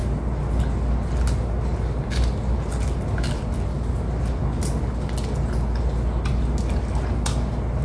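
Close-up eating sounds of grilled tuna jaw: irregular wet mouth clicks and smacks as meat picked from the bone by hand is bitten and chewed, over a steady low hum.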